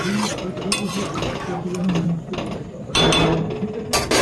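Metal spatula stirring a watery curry in a metal pot, scraping along the pot as the freshly added water is mixed in. A few louder clatters of metal on metal come about three and four seconds in.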